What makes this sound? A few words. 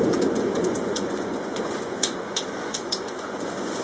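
thunder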